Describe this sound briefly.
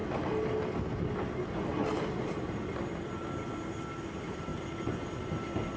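Ichibata Electric Railway 3000-series electric train (3008F) rolling alongside, a steady running hum with a few clacks of the wheels over rail joints.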